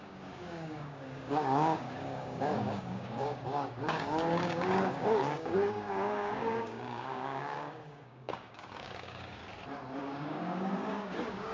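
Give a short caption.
Rally cars at full throttle on a tarmac stage, several passes one after another: engines revving up and down through gear changes, loudest as each car goes by.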